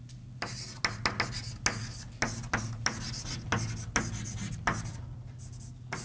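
Writing on a board: a run of short scratching and tapping strokes, some in quick clusters, from about half a second in until near the end, over a steady low hum.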